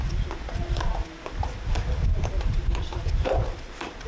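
Running shoes landing on concrete steps in quick alternating step-jumps: a sharp footfall about twice a second, over a low rumble in the first second.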